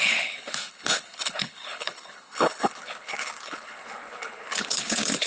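A few separate clicks of keys pressed on a BrailleNote Apex braille keyboard, with a soft rustle just after the start; about four and a half seconds in, fast speech starts.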